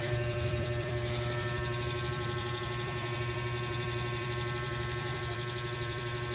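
A steady low hum with several fixed higher tones above it, even and unchanging, like a small electric motor or appliance running.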